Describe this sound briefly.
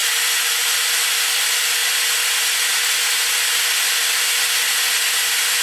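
1400 RPM electric drill running steadily, its rubber winding wheel driving the spinning disc of a bowstring serving tool as it winds serving thread onto the string.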